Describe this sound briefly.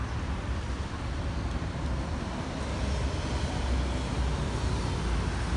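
Steady low rumble of outdoor background: traffic noise with wind buffeting the microphone. No duck or gull calls stand out.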